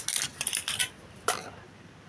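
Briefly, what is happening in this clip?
Foil-backed plastic blister pack crinkling and crackling as it is peeled open by hand: a few short crackles first.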